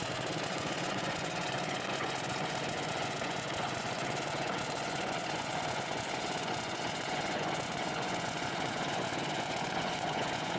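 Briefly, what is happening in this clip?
Junior dragsters' single-cylinder engines idling steadily.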